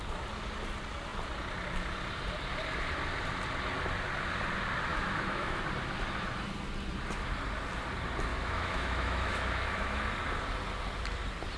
berlin, frobenstr, tree cut and street prostitution
prostitutes on the street speaking to passengers, the sound of a machine saw cutting trees
soundmap d: social ambiences/ listen to the people - in & outdoor nearfield recordings
frobenstrasse